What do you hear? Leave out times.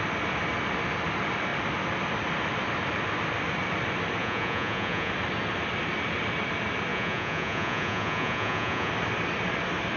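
Steady, even roar of ship's engine-room machinery with the waste-oil incinerator's burner firing, and a faint steady whine running through it.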